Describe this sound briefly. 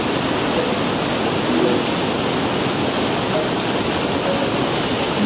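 Steady rush of shallow river water pouring over a concrete weir.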